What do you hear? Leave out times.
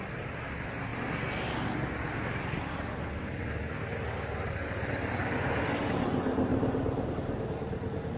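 Motor vehicles passing on a nearby road.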